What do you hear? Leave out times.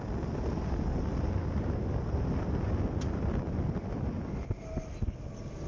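Go-kart engine running hard, its pitch climbing again and again as it accelerates out of corners and dropping as it eases off, with wind rushing over the microphone.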